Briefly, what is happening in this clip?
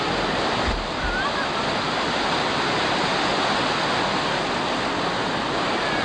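Ocean surf breaking and washing in, a steady rushing noise.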